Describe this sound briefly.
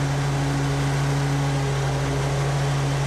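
Toro Z-Master 4000 zero-turn mower running steadily while mowing grass, its engine note wavering briefly a few times.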